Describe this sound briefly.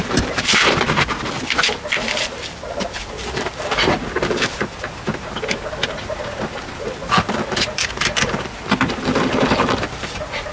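Irregular rustling, clicks and light knocks as the foam insulation panel inside a BMW E39 front door is handled and pressed into place.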